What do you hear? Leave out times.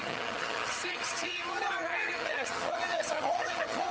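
Two vacuum cleaners, a Shark Rotator Lift-Away and a competing upright, running at full suction with a steady high whine.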